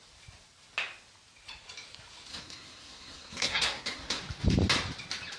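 Macaws flapping their wings close by in irregular bursts, the loudest near the end, mixed with short hissing squirts from a hand spray bottle as the birds are misted for a bath.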